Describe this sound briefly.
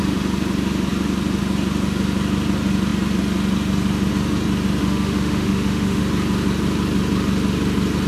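Forklift engine running steadily under the work.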